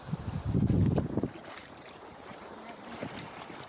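Wind buffeting the phone's microphone in a loud, low rumble for about a second, then dropping to a faint, steady hiss of breeze.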